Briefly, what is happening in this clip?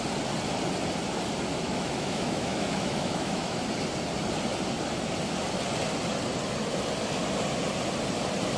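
Steady rush of water pouring through a weir's sluice gate.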